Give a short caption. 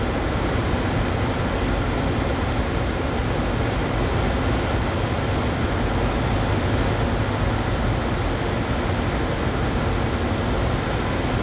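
Diesel locomotive engine running steadily, a loud even drone with a constant pitch.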